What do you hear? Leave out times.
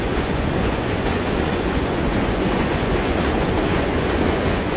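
Subway trains running on elevated steel track.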